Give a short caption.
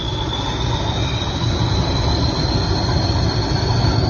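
Class 20 diesel locomotive working under power, its engine rumble growing steadily louder, with a high whine that rises slowly in pitch.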